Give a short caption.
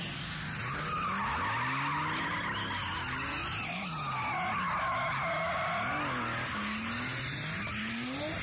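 Drift car engine revving up and down again and again while its rear tyres squeal and screech through long sideways slides.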